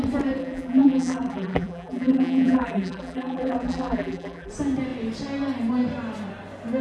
Mun Mueang Rd, Tambon Si Phum, Amphoe Mueang Chiang Mai, Chang Wat Chiang Mai, Thailand - Muay Thai fights
Muay Thai fights in Chieng Mai Boxing Stadium part one - first fight
7 January 2017, 20:04